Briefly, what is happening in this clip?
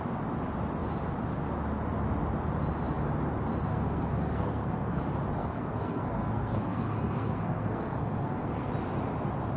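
Outdoor ambience: a steady background hiss.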